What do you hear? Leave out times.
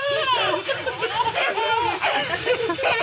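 Baby laughing and squealing in a run of high-pitched, wavering bursts.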